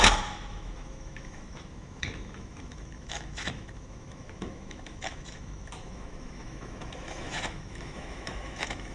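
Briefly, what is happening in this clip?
Cordless drill-driver driving screws into mortice lock fittings.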